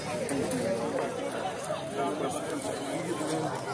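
Indistinct chatter of several people talking at once, with no one voice clear.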